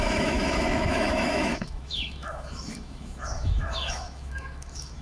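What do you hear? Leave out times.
Gas cartridge blowtorch burning at full flame, a steady hiss under the grill's wood.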